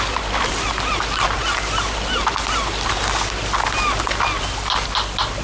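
Gulls calling, a scatter of short squawks and cries, some in quick clusters, over a faint steady low hum.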